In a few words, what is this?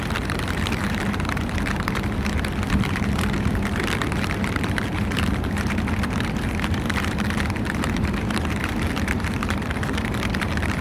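ship engine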